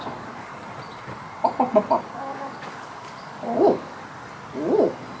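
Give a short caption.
Backyard hens clucking.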